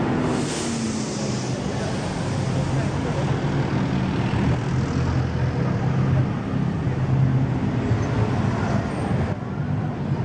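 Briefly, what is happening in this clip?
Busy city street traffic: car engines running and passing steadily, with people talking in the background.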